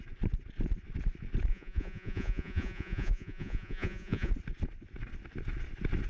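A dog running flat out over dry leaf litter, its strides landing as a rapid, uneven thumping that jolts the GoPro it wears, with leaves rustling underfoot.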